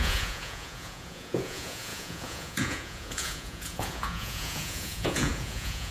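An interior door shutting with a sharp knock at the start, then a few soft knocks and footfalls, spaced about a second apart, in a quiet room.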